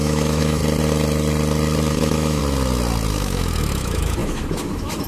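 Ford tractor's diesel engine running at steady high revs, which fall away about two seconds in. Near the end come sharp cracking and clattering as the wheels go over bricks.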